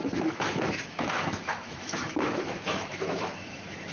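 Irregular clicks, knocks and rustles of okra pods and white cardboard export cartons being handled. The loudest knocks come about one and a quarter seconds in and again at about two and a half seconds.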